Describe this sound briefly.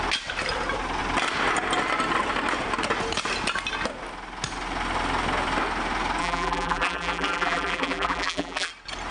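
Clay roof tiles clinking, clattering and breaking as they are worked loose and dropped from an old tiled roof, many sharp knocks over a continuous rustling clatter. A steady low hum runs underneath.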